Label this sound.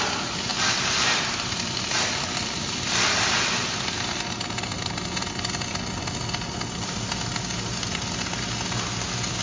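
welding arc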